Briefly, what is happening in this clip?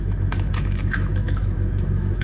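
A hen's egg being cracked open by hand and its shell pulled apart: a few small, scattered clicks and crackles of shell.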